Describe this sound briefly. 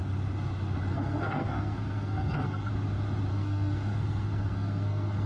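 Komatsu PC300 hydraulic excavator's diesel engine running steadily while the machine works broken quartzite rock. A few separate sharp knocks break through the drone.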